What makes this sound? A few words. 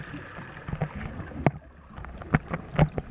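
scuba bubbles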